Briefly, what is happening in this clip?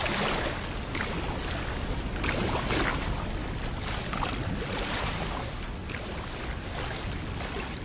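Water rushing and washing in uneven surges, with a low rumble underneath, like waves breaking and drawing back on a shore.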